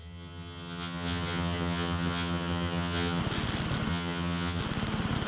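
Light aircraft's piston engine and propeller running steadily in cruise, heard inside the cabin. The sound fades up over about the first second, then holds steady with a fine, rapid pulse.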